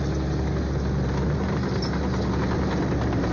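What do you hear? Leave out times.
Diesel engine of a Cat hydraulic excavator running under load as it digs and moves soil.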